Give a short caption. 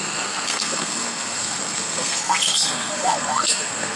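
Baby long-tailed macaques squeaking and squealing.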